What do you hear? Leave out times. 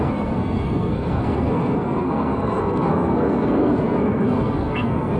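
KAI T-50 jet trainers' single F404 turbofan engines heard from the ground during an aerobatic display.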